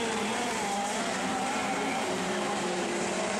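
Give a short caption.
A pack of winged mini sprint cars racing on a dirt speedway oval, several engines running hard at once with overlapping pitches that rise and fall as they work through the turns.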